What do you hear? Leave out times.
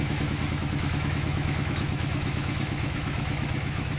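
Band sawmill running, its blade cutting lengthwise through a teak log: a steady low machine hum under a continuous hiss of the cut.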